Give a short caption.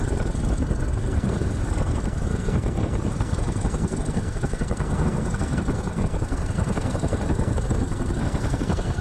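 CH-47F Chinook tandem-rotor helicopter heard from inside the cabin: loud, steady rotor and engine noise.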